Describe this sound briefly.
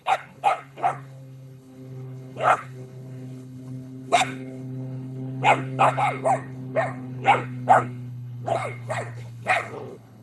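Mixed-breed working-dog puppies barking in short, high, sharp yaps, singly and in quick runs of three or four, at a rooster.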